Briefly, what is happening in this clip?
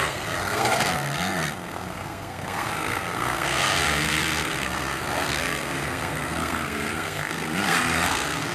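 Several motocross dirt bikes racing on a dirt track, their engines revving up and down in pitch over and over as the riders accelerate and back off through the course.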